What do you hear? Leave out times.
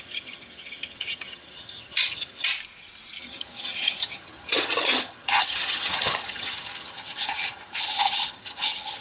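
Hard plastic garment-steamer attachments and a plastic measuring cup being handled and set down: scattered sharp clacks and taps, a few louder than the rest, with soft rustling of plastic between them.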